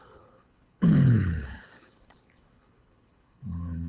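A man's short breathy sigh-like vocal sound, falling in pitch and fading, about a second in; a single computer mouse click a little past halfway, starting the video player; and a brief hummed 'um' near the end.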